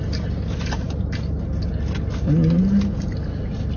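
Steady low rumble inside a parked car's cabin, with scattered small clicks and smacks of someone eating fries. About two and a half seconds in comes a short hummed "mm" from a person, rising slightly in pitch.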